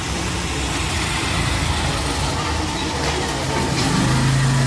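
Motor vehicle engine running, a low steady rumble that grows louder about four seconds in.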